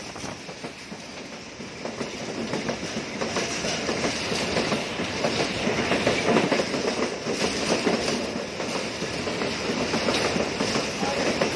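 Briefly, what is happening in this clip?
Passenger train coaches running at speed, heard from an open coach window: the wheels clatter over the rails with a steady rumble and rattle, full of fast irregular clicks.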